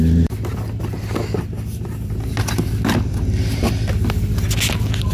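Scissors cutting and foam tape being peeled and handled: scattered scrapes and clicks, the sharpest a snap about three seconds in, over a steady low hum.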